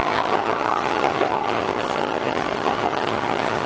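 A 1976 Tokyu Car-built Shizuoka Railway 1000 series electric railcar running at speed, heard from inside the cab, its wheels clicking irregularly over the rail joints above a steady running rumble.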